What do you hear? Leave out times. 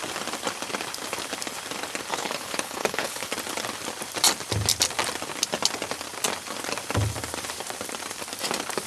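Steady rain falling, a dense patter of drops with scattered sharp ticks and a few soft low thumps through it.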